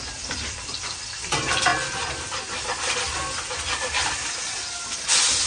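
Eggs frying in a cast-iron skillet: a steady sizzle, with a spatula scraping and clicking against the pan about one and a half seconds in. The sizzle grows louder near the end.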